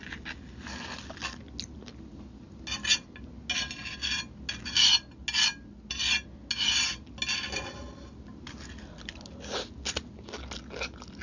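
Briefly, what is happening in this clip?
Close-miked chewing of crunchy Nacho Cheese Doritos taco shells with beef filling.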